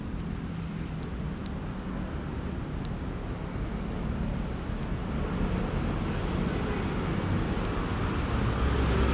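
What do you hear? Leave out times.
City street traffic with vehicles passing.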